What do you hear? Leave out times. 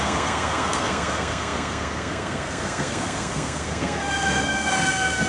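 A GWR 'Castle' High Speed Train set pulls out, led by Class 43 diesel power car 43092: the engine is running under power over a steady hum of train and rail noise.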